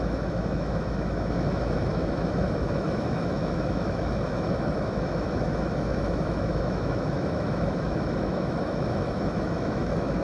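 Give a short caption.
Primus OmniFuel stove burner hissing steadily on canister gas under a frying pan of eggs, with the eggs frying.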